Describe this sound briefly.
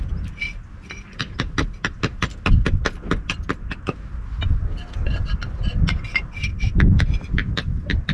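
Bricklayer's hammer chipping at a solid red clay brick on a concrete slab, trimming it into thin slices.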